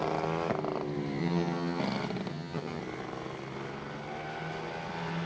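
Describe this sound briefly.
Quarter midget race cars' small single-cylinder engines running on track, their pitch rising and falling again and again as the cars accelerate, pass and lift for the turns.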